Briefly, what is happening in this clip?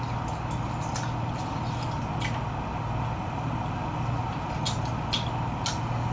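Person gnawing and chewing on a braised pig's trotter held in the hands: scattered soft clicks and mouth smacks, over a steady low hum.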